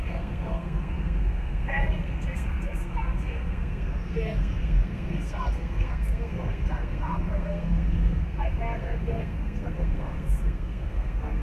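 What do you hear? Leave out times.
Inside the cabin of a classic BMW at highway speed: steady engine and road noise, a continuous low drone.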